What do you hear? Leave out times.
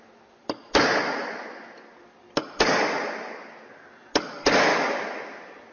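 Hammer striking a steel punch held on a metal plate, punch-marking dots along a scribed line.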